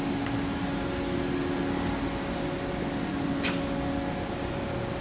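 Steady mechanical hum holding a couple of even tones, the lower one fading out about four seconds in, with two faint clicks.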